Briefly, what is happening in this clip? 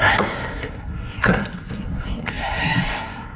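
Hands working a spark plug wire off the V8's coil pack: a few short clicks and scuffing as the plug wire boot is twisted and pulled free.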